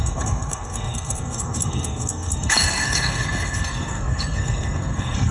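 A disc golf disc strikes a metal basket about two and a half seconds in, and the chains and metal ring out with a jangling chime that fades over a couple of seconds. Insects tick steadily in the background.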